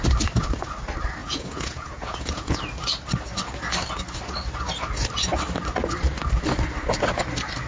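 Irregular crackling, scratching and sharp knocks of hands and a tool prying at a tightly root-bound bonsai's compacted root mass in a plastic pot, with the loudest knock about three and a half seconds in.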